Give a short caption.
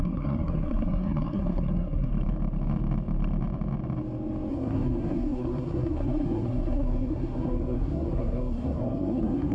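Evinrude outboard motor running at speed while pulling a towed tube, with the wake rushing and splashing behind the boat.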